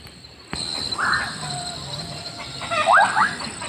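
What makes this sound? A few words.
frying food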